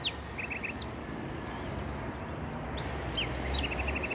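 Small birds chirping over steady background noise: scattered short, high chirps, then a quick run of about nine repeated chirps around three and a half seconds in.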